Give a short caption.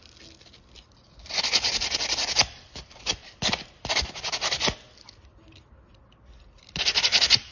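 Sandpaper rubbed by hand over small die-cast metal toy truck parts to smooth the surfaces.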